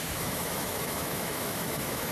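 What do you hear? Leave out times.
O gauge model trains running on three-rail track: a steady rumble of metal wheels on the rails and electric motors as cars pass close by.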